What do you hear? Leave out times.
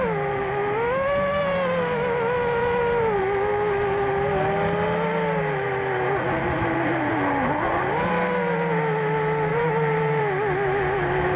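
FPV quadcopter's motors and propellers whining, the pitch rising and falling as the throttle changes.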